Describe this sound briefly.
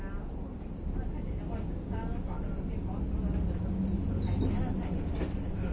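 City bus engine and drivetrain heard from inside the cabin.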